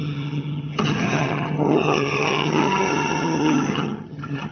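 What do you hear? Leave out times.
Monster roaring and growling for a plush-toy monster fight.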